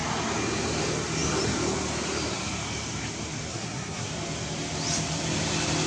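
A motor vehicle engine running steadily, getting louder near the end, with a few faint high chirps over it.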